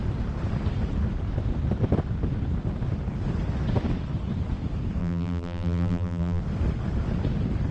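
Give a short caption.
Wind buffeting the microphone of a bike-mounted camera as a recumbent bicycle speeds downhill: a loud, steady low rumble, with a few sharp knocks along the way.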